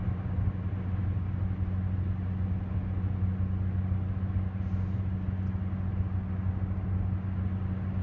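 Cabin sound of a C7 Corvette Z06 with a Katech carbon fiber exhaust cruising at about 70 mph in seventh gear. A steady low V8 hum without drone sits under the tyre and road noise, and the tyre noise is louder than the exhaust.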